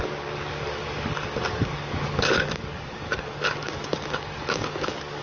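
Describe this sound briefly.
A homemade cardboard-box ballpen dispenser being pulled and pushed by hand.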